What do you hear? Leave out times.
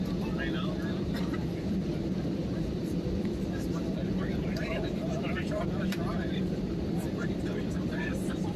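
Steady cabin noise of a jet airliner taxiing on the ground: an even, constant rumble with a low hum from the engines at idle.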